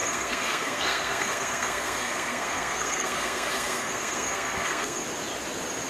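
Outdoor insect chorus: a steady high-pitched chirring with regular small pulses, over a hissing drone that cuts off abruptly about four and a half seconds in, with a few faint rustles and clicks.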